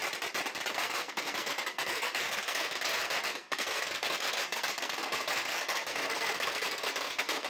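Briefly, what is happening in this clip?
A long belt of firecrackers going off in a dense, unbroken rattle of rapid bangs at an even loudness.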